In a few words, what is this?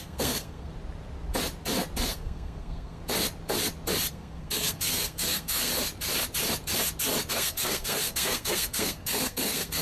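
spray gun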